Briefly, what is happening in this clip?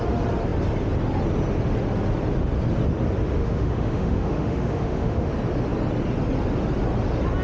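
Steady city street noise: road traffic running below, with passers-by talking.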